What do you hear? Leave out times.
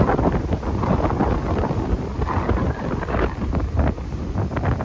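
Wind buffeting the microphone of a phone on a moving bicycle: a loud, gusty rumble that rises and falls throughout.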